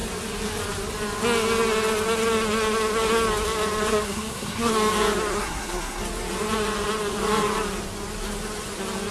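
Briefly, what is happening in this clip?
Many bees buzzing as they forage on maize tassels: a steady hum of overlapping wingbeats.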